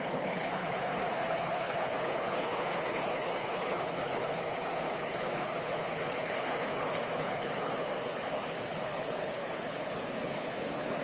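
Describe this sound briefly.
Tokyo Metro 8000 series subway train running at speed, heard from inside the car: a steady roar of wheels on rail and traction gear. A faint whine drifts slowly in pitch underneath. The car is fitted with Mitsubishi IGBT-VVVF traction control.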